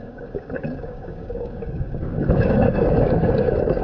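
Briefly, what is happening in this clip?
Underwater sound on a scuba dive: a diver breathing through a regulator, with two long, louder rushes of exhaled bubbles and short, higher hisses of inhalation in between.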